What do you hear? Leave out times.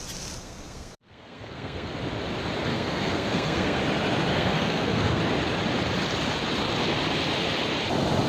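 Sea surf breaking and washing over rocks, a steady rushing roar with wind buffeting the microphone.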